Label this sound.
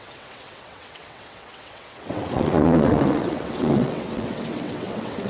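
thunderstorm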